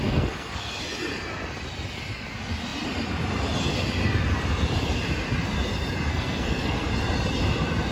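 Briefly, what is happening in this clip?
Freight train's intermodal well cars rolling past on the rails: a steady rumble of wheels on track.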